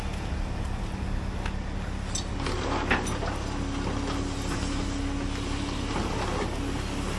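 Large diesel engine running steadily with a low rumble, and a few short knocks about three seconds in.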